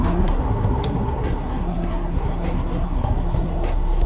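Steady low rumble of car cabin noise, with a few faint clicks over it.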